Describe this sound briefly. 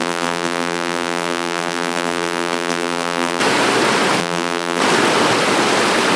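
Shallow river water flowing and rippling over a stony bed: a steady, even rushing.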